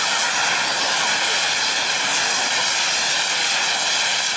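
Firework gerb (fountain) spraying sparks from the neck of a lancework champagne-bottle set piece: a steady, loud rushing hiss.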